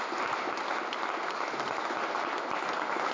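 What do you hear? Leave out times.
Congregation applauding.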